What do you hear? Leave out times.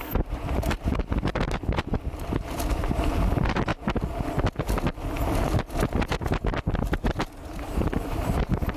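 Wind buffeting the microphone and knobby tyres rumbling over a dirt road as a mountain bike rolls downhill at speed, with a steady buzz.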